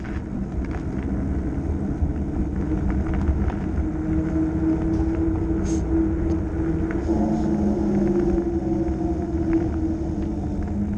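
Fat bike's wide knobby tyres humming on a paved road as the bike rolls along, a steady drone whose pitch shifts with speed, over a low wind rumble on the microphone.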